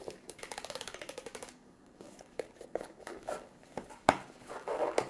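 Cardboard product box being opened by hand: a rapid fine crackle of the seal tab tearing for about a second and a half, then scattered clicks and taps as the box flaps are handled, one sharp click about four seconds in.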